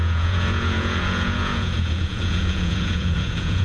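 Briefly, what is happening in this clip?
Bomber-class stock car's engine under race power, heard from a camera on the hood.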